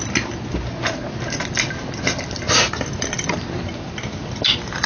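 Close-miked eating of adobo-braised chicken feet: wet chewing, smacking and sucking at the skin and bones, with scattered small clicks and a couple of sharper clicks near the end.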